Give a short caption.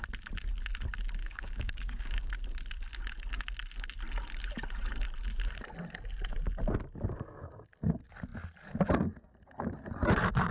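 Muffled water noise of a camera held underwater: gurgling and sloshing.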